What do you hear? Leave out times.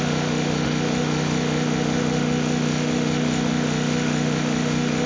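Generator and air compressor running steadily, a constant engine hum with several fixed tones, as they charge the air cannon's pressure system.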